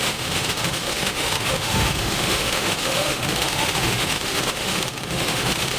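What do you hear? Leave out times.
Torrential rain pelting a car's roof and windshield, heard from inside the cabin as a steady, dense hiss.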